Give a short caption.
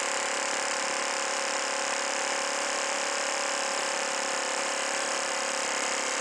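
An old Italian Z-motor compressed-air engine running steadily at one constant pitch, spinning a 7-inch propeller: a steady whir with a hiss of escaping air. It gives a good bit of thrust but is running backwards.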